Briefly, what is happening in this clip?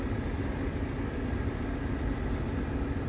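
Scania P340's five-cylinder diesel engine idling steadily, heard close up from the open engine bay with the cab tilted forward.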